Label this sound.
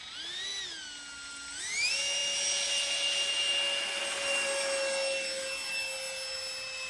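ducted fan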